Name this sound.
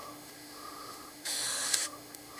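camera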